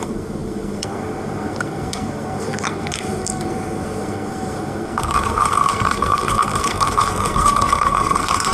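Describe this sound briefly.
Wire whisk beating matcha, sugar and hot water in a glass bowl.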